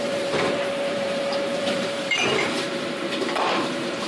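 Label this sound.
pots and pans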